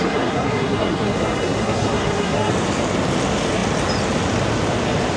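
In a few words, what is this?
car horn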